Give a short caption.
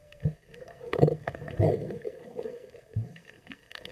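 Muffled underwater sound from a submerged camera: gurgling and bubbling water with irregular low rumbles and short knocks as snorkelers swim and kick close by.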